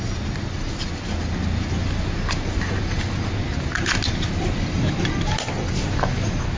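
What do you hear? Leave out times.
A few sharp clicks and taps from a plastic earbud charging case and its packaging being handled.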